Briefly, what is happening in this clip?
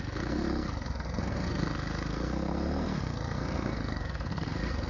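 Suzuki dirt bike's engine being ridden hard, the revs rising and falling again and again through the run.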